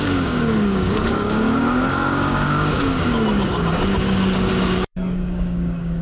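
Turbocharged VR6 engine of a Golf 2 heard from inside the cabin, its revs climbing and dropping several times as it pulls through gear changes. The sound breaks off for an instant about five seconds in and comes back as a steady engine drone.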